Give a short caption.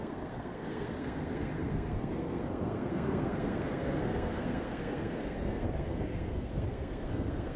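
Ocean surf breaking and washing up the beach in slow, continuous swells, with wind buffeting the microphone.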